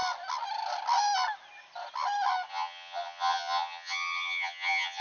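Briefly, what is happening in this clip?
Birds calling.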